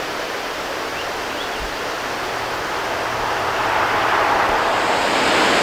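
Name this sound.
river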